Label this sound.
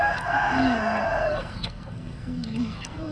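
rooster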